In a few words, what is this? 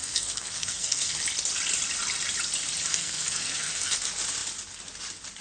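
tap water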